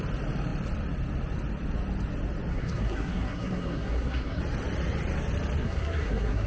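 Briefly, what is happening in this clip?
City street traffic: a steady low rumble of vehicles.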